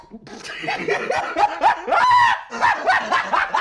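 A rapid run of short, high-pitched yelps, each rising and falling in pitch, starting about half a second in after a brief silence.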